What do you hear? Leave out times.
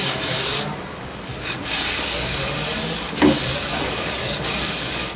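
Hand sanding: sandpaper rubbed back and forth in repeated strokes, a scratchy hiss that comes and goes.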